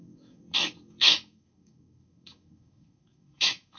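Several short, hissy slurps as the broth is sucked out of an opened balut egg held to the lips, the loudest about a second in.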